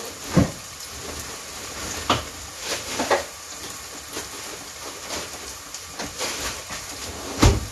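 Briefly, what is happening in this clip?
Scattered clinks and knocks of pots, dishes and utensils being handled in a low kitchen cupboard, a few louder knocks among them, over a steady faint sizzle from food frying in a pot on a gas burner.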